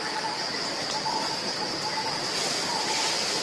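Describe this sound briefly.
Outdoor tree-canopy ambience: a steady high-pitched insect drone.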